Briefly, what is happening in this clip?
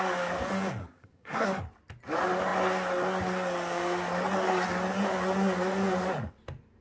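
Hand-held immersion blender whirring through guacamole in a glass bowl, switched on and off in several bursts.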